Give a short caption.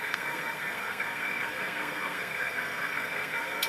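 Steady high-pitched whine of a scratch-built CNC mill's servo motors and drives during axis homing.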